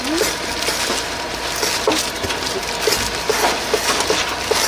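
Irregular light knocks and clinks, a few a second at times, over a steady background hiss.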